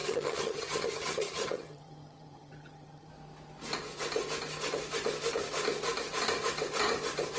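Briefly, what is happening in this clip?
Pumpkin being grated by hand on a Jamaican grater into a pot: fast, steady rasping strokes, broken by three short pauses.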